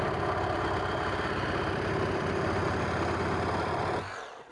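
Kobalt brushless one-handed cordless reciprocating saw running at full speed, its blade sawing through a two-by-four. The saw cuts off a little over four seconds in as the cut finishes, and the motor winds down.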